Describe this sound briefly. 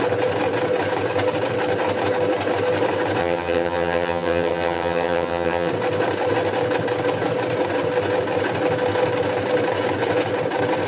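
Domestic electric sewing machine running steadily as it stitches a slippery knit blouse, its needle set slightly lower than normal in the clamp to test whether that stops the skipped stitches.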